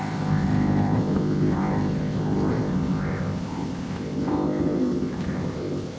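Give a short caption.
Steady drone of an engine running at a constant speed, one low pitched hum that swells and eases a little without changing pitch.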